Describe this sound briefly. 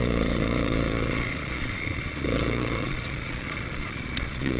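Quad bike engine running under way.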